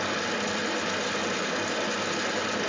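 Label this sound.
bandsaw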